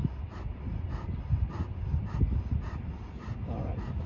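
Saint Bernard panting, short breaths about three a second.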